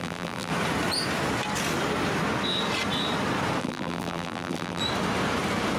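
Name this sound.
traffic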